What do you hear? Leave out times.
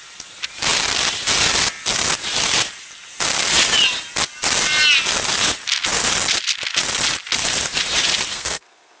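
Wire-feed welder arc crackling and sizzling in several bursts with short pauses, as steel is welded onto a propane cylinder.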